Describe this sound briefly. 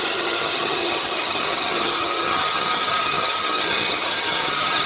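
Evolution S380CPS 15-inch dry-cut chop saw with a carbide-tipped blade cutting through 1/4-inch-thick steel angle. The motor holds a steady whine under load over the harsh noise of the cut.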